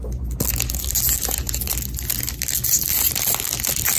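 Plastic wrapper of a baseball card pack being torn open and crinkled, with the stack of cards inside handled: a dense run of crackles and rustles starting about half a second in.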